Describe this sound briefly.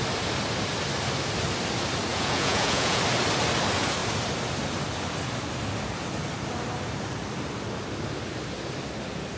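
Aira Force waterfall in full spate after heavy rain.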